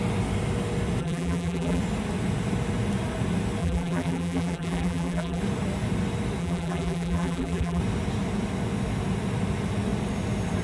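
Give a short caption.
Steady cabin noise of a jet airliner in flight: engine and airflow noise heard from inside, a low, even rumble with faint steady whining tones above it.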